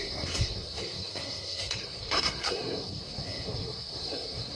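Eating sounds from a hand-eaten meal: chewing and a few sharp clicks and clinks off a plate, the loudest a little past the middle, over a steady high-pitched hiss.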